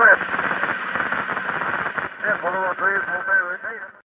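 A man's voice with a thin, radio-like sound, its highs cut off, going quieter after the first moment and stopping abruptly at the very end.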